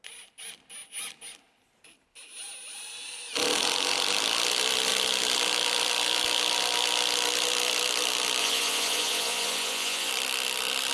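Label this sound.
power drill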